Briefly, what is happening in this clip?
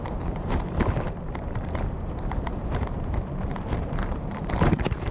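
Rumble of wind and road from a camera rigidly mounted on a moving bike.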